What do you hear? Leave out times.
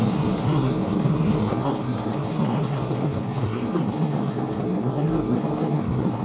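Street traffic: a steady low noise of vehicle engines and tyres on the road, with no single vehicle standing out.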